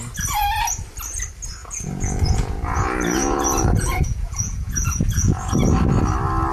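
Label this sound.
wild dog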